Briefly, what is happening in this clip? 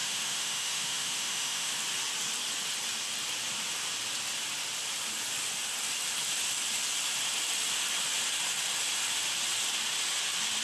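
KATO N-scale model trains running on Unitrack, giving a steady high hiss of wheels and motors that swells a little as the trains pass close by.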